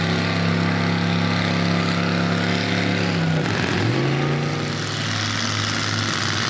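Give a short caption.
Mud-truck engines revving hard while plowing through a mud pit.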